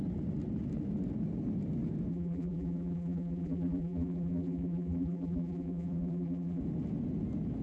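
Steady low rumble of a Boeing 737's jet engines and rolling noise, heard inside the cabin as the airliner moves along the runway.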